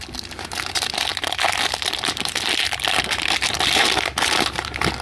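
Foil wrapper of a Fleer X-Men trading card pack being torn open and crumpled by hand: a dense run of crinkling and crackling.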